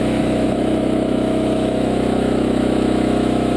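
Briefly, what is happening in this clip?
Gas engine of a 20-ton Powerhorse horizontal log splitter running steadily at working speed.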